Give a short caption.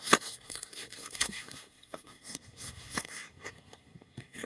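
Chef's knife cutting red onion on a wooden board.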